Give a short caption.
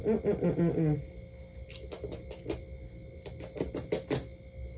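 Quick lip-smacking kisses on a baby's foot, coming in about four clusters of sharp smacks.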